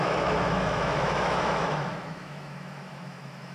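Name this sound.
SUV engine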